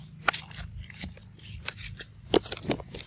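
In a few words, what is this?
leaf litter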